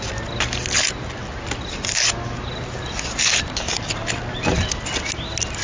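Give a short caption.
A knife peeling dry onion skins.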